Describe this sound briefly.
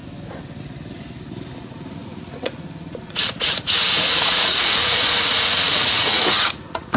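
Makita 18V cordless drill given two short trigger blips.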